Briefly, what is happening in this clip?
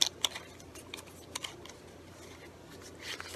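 Handling noise: light clicks and taps as a small e-liquid bottle and vape device are handled.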